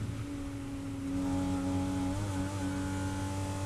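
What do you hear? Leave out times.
A Porsche Cayman 981's naturally aspirated 2.7-litre flat-six, heard from inside the race car's cockpit.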